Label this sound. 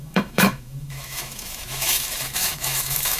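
packaging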